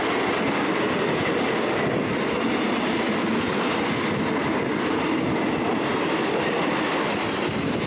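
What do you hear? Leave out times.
Passenger train coach running, heard through its open window: a steady rumble of wheels on the rails, with some clatter.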